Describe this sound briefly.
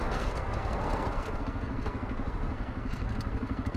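Honda CRF300 Rally's single-cylinder engine running under a steady low rumble while being ridden.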